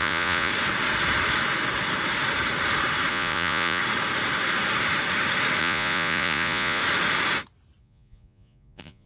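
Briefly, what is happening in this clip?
Handheld Bernzomatic gas torch burning with a steady roar, heating rusted, seized brake dust shield screws on a steel steering spindle to free them.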